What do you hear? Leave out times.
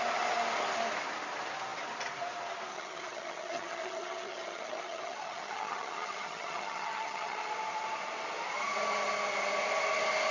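Model train running on sectional track: the locomotive's small electric motor whines steadily over the rumble of wheels on rail.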